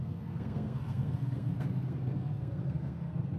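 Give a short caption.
Street traffic: motorcycle and auto-rickshaw engines passing close, swelling and fading.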